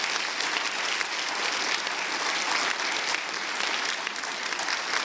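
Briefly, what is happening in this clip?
Audience applauding.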